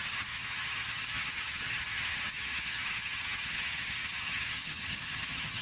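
Water just poured into a hot oiled frying pan of sliced garlic, green chillies and cumin seeds, sizzling with a steady loud hiss as it flashes to steam.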